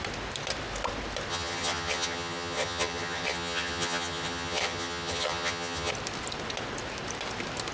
Herserange, France - Rain symphony - VI - Andante
This is a one hour sound of the rain onto the gigantic roofs of an abandoned factory. This warehouse is the Herserange wire drawing plant, located in Lorraine, France. It has been in a state of abandonment for 20 years. In 1965, Longwy area was the lifeblood of 26,000 steelmakers. Today, absolutely everything is dead. Areas are devastated, gloomy and morbid.
Fortunately, I had the opportunity to make a poetic visit, since I had the rare and precious opportunity to record the rain in all its forms. The gigantic hangar offers a very large subject, with many roof waterproofing defects.
I made two albums of this place : a one-hour continuity of rain sound (the concerto) and a one-hour compilation of various rain sounds (the symphony). Here is the sound of the symphony.
VI - Andante